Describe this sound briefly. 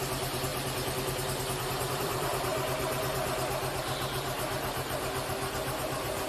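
Motorcycle engine idling with a steady, even beat.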